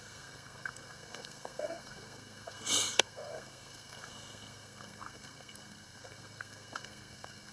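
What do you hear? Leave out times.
Low steady hum aboard a small fishing boat.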